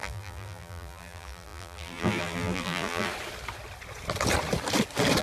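Leafy branches rustling and brushing against a canoe as it pushes through overhanging brush. The rustling builds from about halfway through, with several loud, close brushes near the end.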